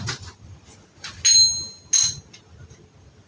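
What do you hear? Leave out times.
Steel rocker arms clinking against each other as they are handled and set onto the pushrods of a Jeep 4.0 inline-six's cylinder head.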